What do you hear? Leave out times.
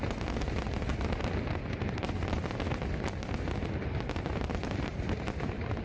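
Fireworks display.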